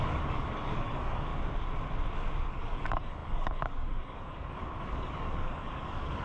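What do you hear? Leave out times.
Highway traffic: steady road and engine noise of moving vehicles.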